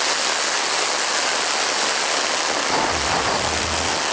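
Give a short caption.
Steady rushing noise recorded aboard a large radio-controlled VC10 model in flight: air streaming over the airframe mixed with the sound of its four Wren micro gas turbines.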